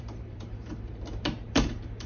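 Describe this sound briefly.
Cat chattering at a bird: sharp clicks at irregular intervals, singly and in short quick runs, over a steady low hum.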